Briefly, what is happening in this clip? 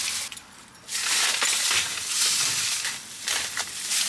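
Thin plastic grocery bags rustling and crinkling in irregular bursts as they are set down on a car's back seat.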